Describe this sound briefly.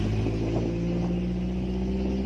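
Motorcycle engine pulling along a rough dirt track.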